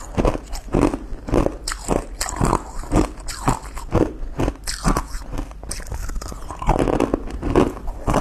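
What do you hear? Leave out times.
Biting and chewing sugar-crusted blue jelly candy cubes: a dense, uneven run of crisp crunches mixed with chewing, picked up close by a clip-on microphone.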